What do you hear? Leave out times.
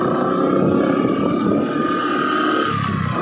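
Riding along a road: a vehicle engine and road noise run throughout.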